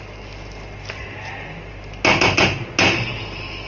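A metal spoon clinking against a stainless steel pot of cooked rice: a quick run of about five sharp metal knocks a little past halfway, over a faint steady hum.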